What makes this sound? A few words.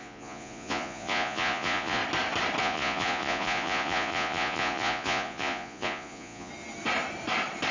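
power hammer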